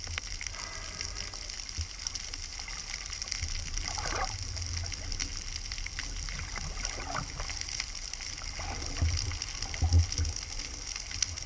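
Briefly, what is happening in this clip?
Underwater ambience heard through an action-camera housing: a steady fizzing, crackling hiss.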